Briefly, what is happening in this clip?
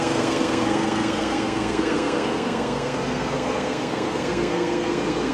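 Footsteps climbing open-tread stairs.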